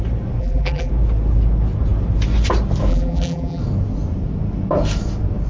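Scattered sharp metal clicks and knocks, about five of them spread over a few seconds with two close together, as tools and hands work on a car's front brake caliper. A low steady rumble runs beneath.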